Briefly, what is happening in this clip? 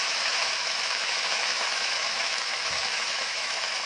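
Freshly washed chopped mustard greens, spinach, fenugreek and coriander sizzling loudly in hot oil in a kadhai: a steady frying hiss that holds at one level.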